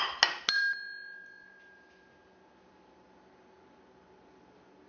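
Two sharp clacks, then a ding from a desk service bell that rings out clearly and fades over about a second and a half.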